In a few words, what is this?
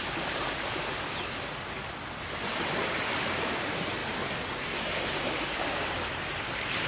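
waves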